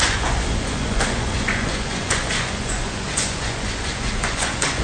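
Scattered light clicks and taps of footsteps and gear as someone moves slowly on a hard floor, over a steady low rumble. Two sharper clicks come right at the start.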